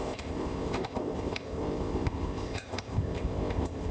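Metal cutlery clinking and scraping against a ceramic plate while eating, several irregular clicks, over a steady low background rumble.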